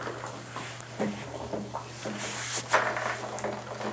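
Clothing rustling close to the microphone, with scattered light clicks and knocks. The loudest burst of rustling comes about three seconds in.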